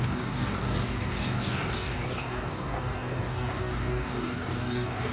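Outdoor yard ambience: small birds chirping here and there, with a quick run of high chirps about three seconds in, over a steady low hum.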